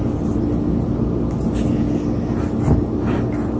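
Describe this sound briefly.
A kitchen knife clicking and scraping against a metal baking pan while cutting a baked dish.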